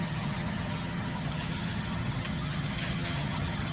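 Fire truck's engine running steadily, a low even drone with a light hiss over it.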